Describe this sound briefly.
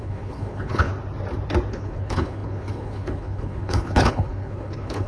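White plastic outer panel of an Origin Novita ND50 dehumidifier being pulled off the unit: a string of irregular plastic clicks and knocks.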